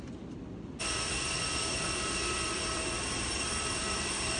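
Airliner cabin noise: a low rumble, then about a second in a sudden jump to a louder rushing sound with several steady high-pitched whines from the jet engines.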